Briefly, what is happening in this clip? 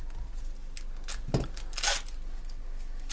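Bowman Chrome trading cards being flicked and slid past one another in gloved hands: scattered light clicks.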